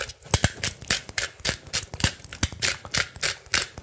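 Hand-twisted pepper mill grinding peppercorns, a rapid run of crunchy, rasping strokes at about four to five a second.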